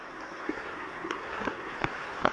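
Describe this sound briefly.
Water rushing and hissing past a towed tube skimming the lake, with wind buffeting the microphone. A few sharp knocks or slaps break in as the tube bounces on the water.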